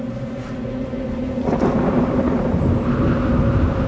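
Thunder rumbling, swelling from a little under two seconds in to its loudest at the end, over a low steady hum.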